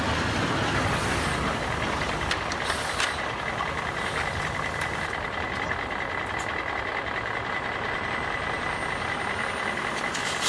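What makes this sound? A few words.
pebbles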